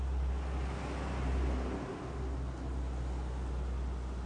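Steady low rumble of road traffic, with a passing vehicle swelling and fading over a couple of seconds, about half a second in.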